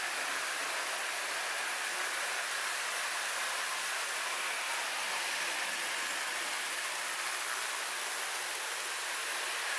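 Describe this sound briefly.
Several electric toy trains running at once on three-rail tinplate track: three Marx 1666 locomotives and a Canadian Pacific Jubilee tin-lithograph set. Their motors and wheels make a steady, even whirring rumble.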